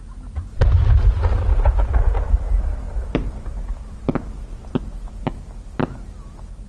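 A No. 8 (8-inch) firework shell fired from its mortar with one loud boom and a low echoing rumble. About three seconds later come five short sharp pops, the small effects attached to its climbing trail going off one after another.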